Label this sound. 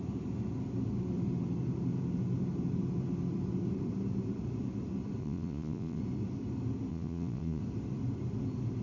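turboprop aircraft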